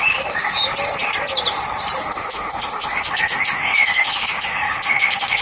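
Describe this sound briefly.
Dawn chorus of several songbirds.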